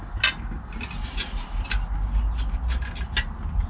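Hands handling and fitting small centre-console parts, making light rubbing and scattered ticks with three sharper clicks about a second and a half apart, over a low steady hum.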